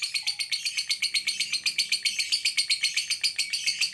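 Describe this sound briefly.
Lovebird giving a long ngekek.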